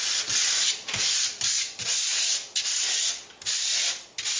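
Drywall joint compound being sanded by hand with sandpaper on a sanding pad. Brisk back-and-forth strokes, about one and a half a second, each a rough hiss with short breaks between.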